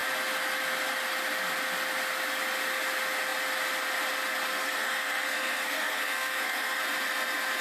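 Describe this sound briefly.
Router on a home-built CNC mill spinning and cutting inch-thick foam, with a shop vac running alongside for dust extraction.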